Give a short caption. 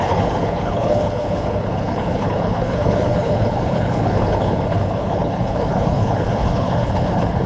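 Shantui crawler bulldozer's diesel engine running steadily under load as its blade pushes stone and soil.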